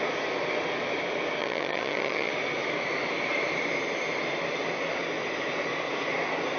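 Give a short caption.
Budapest Metro Line M4 train running at speed through a tunnel: a steady rumble of wheels on rail with a faint high whine over it.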